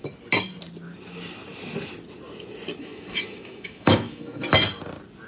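Fork or spoon clinking against a dish three times, once near the start and twice in quick succession, louder, about three and a half to four and a half seconds in.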